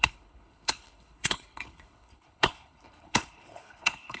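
Hatchet chopping wood: six sharp blows, a little more than half a second apart, with a short pause in the middle.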